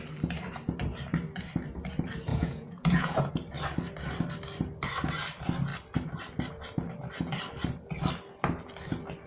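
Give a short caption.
Flat steel spatula scraping and knocking against an aluminium kadai while thick masala gravy with milk is stirred.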